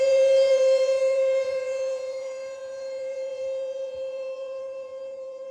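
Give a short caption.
American Signal Corporation Tempest T-128 rotating outdoor warning siren sounding one steady tone.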